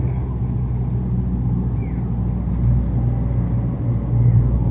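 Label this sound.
vehicle engine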